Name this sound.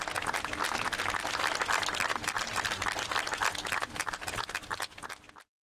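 applause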